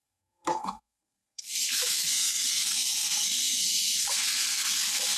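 A short knock, then a kitchen tap turned on about one and a half seconds in, water running steadily into a cup.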